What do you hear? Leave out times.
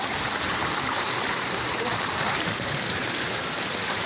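Floodwater sloshing and splashing as it is waded through: a steady rush of moving water with small splashes and drips throughout.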